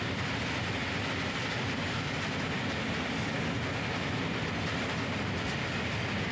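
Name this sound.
freight train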